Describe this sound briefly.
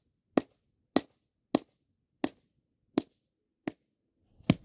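Rubber mallet striking concrete pavers to tap them down into place.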